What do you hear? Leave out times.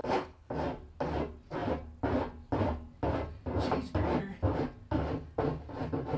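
A rasp-file scraping back and forth along the cut rim of a barrel, smoothing the edge.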